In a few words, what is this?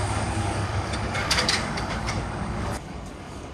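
motor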